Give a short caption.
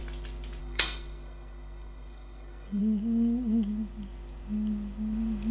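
Computer keys tapped lightly as a command is typed.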